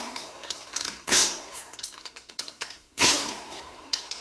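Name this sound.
impact wrench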